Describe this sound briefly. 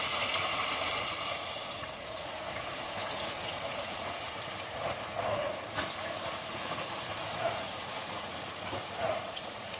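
Egg-and-flour-coated potato fries deep-frying in hot oil in a pot.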